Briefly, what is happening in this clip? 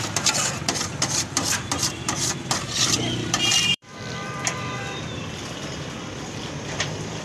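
A steady low rumble of street traffic.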